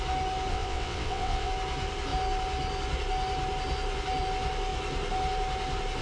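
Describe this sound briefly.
Starter motor cranking the 1996 Ford F350's 7.3 L Powerstroke diesel steadily without it catching, with a steady high tone over the cranking: a cold-start attempt with short glow-plug preheat, the glow plug relay suspected of not working.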